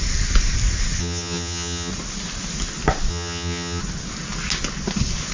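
Small wood campfire crackling quietly, with two sharp pops, one about three seconds in and one nearer five.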